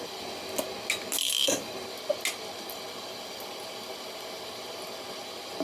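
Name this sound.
objects clattering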